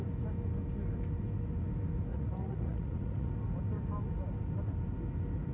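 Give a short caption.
Steady jet airliner cabin noise in flight: the drone of the engines and airflow, with a steady two-note hum running under it.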